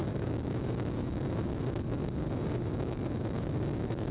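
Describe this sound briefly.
Steady low rumbling noise with a hiss above it, unchanging throughout.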